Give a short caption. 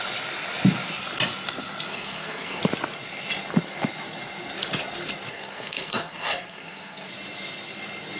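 Pork rinds frying in a pot of hot oil: a quiet, steady sizzle, broken by metal knocks and clatters of a perforated skimmer against the pot.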